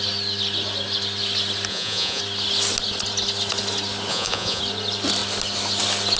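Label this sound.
animal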